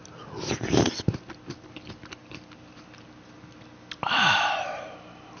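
A person chewing a mouthful of food close to the microphone, with small wet clicks of the mouth and a louder noisy mouth sound about half a second in. Near the middle comes a short hum from the eater, its pitch falling.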